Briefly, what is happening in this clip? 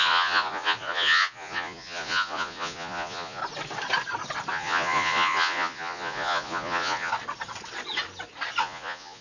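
A crowded flock of wild-chicken roosters in a bamboo coop clucking and squawking over one another, agitated as a hand reaches in to catch them, with a crow now and then.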